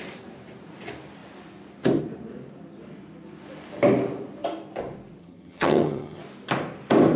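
A series of sharp knocks and thumps in a small elevator car, about seven in all, the loudest coming in quick succession over the last few seconds.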